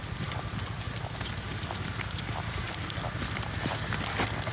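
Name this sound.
horse hooves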